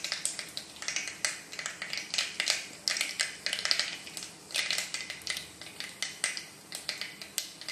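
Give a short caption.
Mustard and cumin seeds crackling in hot mustard oil in an aluminium pressure cooker.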